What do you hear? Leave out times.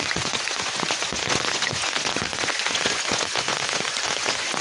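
Rain falling on wet ground and puddles, an even hiss dotted with many sharp close drop hits.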